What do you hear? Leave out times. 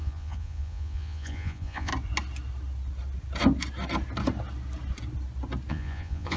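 Screwdriver scraping and clicking against the stuck plastic back cap of a windshield wiper motor as it is pried at. Scattered light clicks and scrapes.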